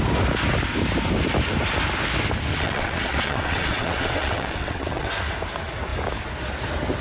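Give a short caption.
Airbus Beluga XL's Rolls-Royce Trent 700 turbofan engines running during the landing rollout: a steady loud rush with a whine that falls slowly in pitch as the jet slows and passes.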